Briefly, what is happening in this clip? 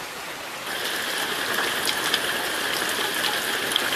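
Steady rain falling on leaves and wet ground.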